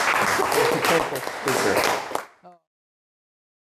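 Audience applauding, with a few voices mixed in, which cuts off abruptly about two and a half seconds in.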